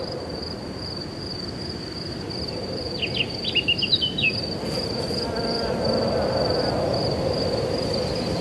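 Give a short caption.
An insect trilling high and steady in rapid even pulses.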